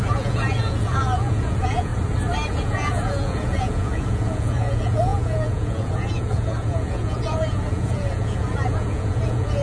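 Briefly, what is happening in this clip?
Sydney Metro train running through a tunnel: a steady, loud low drone from the train and its wheels on the rails, with indistinct passenger chatter over it.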